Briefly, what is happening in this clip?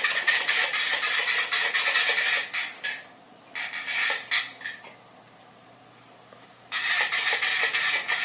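A wheeled pull-toy dog with a shiny can-shaped body rattling and clattering as a puppy drags it across carpet.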